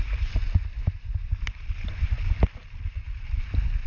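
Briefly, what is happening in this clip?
Water rushing and spraying over a head-worn action camera while its wearer slides down a wet water-slide obstacle. Heavy low rumble of water buffeting the camera's microphone.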